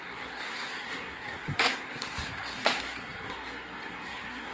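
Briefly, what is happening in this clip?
Plastic-wrapped clothes and a plastic courier mailer bag being handled, with a few sharp clicks and taps over a steady background hiss.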